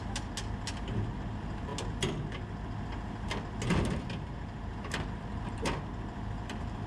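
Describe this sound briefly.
An engine running steadily at an even speed.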